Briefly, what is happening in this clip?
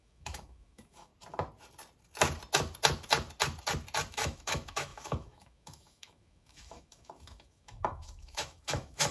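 Kitchen knife chopping a red onion finely on a cutting board.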